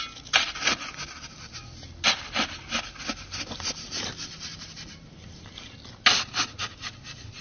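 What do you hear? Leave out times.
Metal shovel blade digging into and scraping through a pile of sand and gravel.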